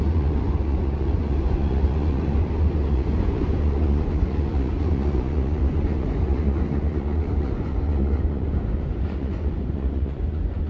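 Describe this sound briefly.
New York City subway L train running on the track.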